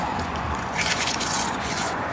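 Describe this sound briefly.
Hen's eggs being cracked by hand over metal cooking pots.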